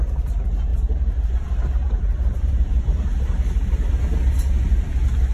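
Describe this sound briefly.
A 1998 Jeep Grand Cherokee 5.9 Limited's 5.9-litre V8 running as the vehicle drives slowly along a rough dirt trail, heard from inside the cab as a steady low rumble.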